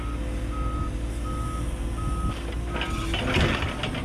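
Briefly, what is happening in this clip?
Cat 314E excavator's diesel engine running while its single-shank ripper tears into extremely hard bedrock, with cracking and scraping of rock.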